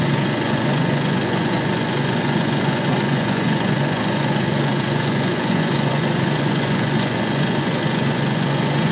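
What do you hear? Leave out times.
A heavy engine idling steadily, an unchanging low hum with no revving or breaks.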